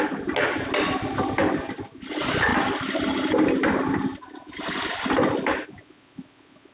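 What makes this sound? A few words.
sewing machine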